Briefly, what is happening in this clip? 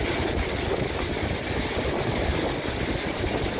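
Strong gusty wind buffeting the microphone, with surf breaking on the beach behind it.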